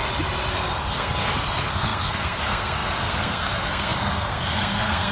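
DJI Mavic Pro quadcopter flying at a distance, its propellers giving a faint, steady high whine that wavers slightly in pitch, over a low, even rumble.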